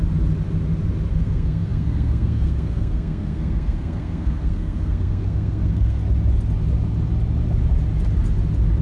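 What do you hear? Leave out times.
Vehicle cabin noise while driving at a steady speed: the engine and tyres on the road make a continuous low rumble that barely changes.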